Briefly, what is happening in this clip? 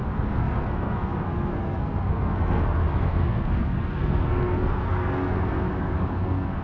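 Steady outdoor background noise of distant road traffic.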